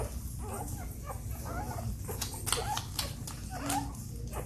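Nine-day-old Portuguese Water Dog puppies squeaking and whimpering in short rising cries as they nurse, with scattered sharp clicks among the cries.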